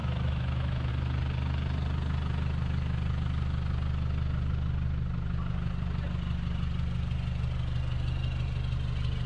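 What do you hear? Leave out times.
Pickup truck engine idling steadily with a low, even note.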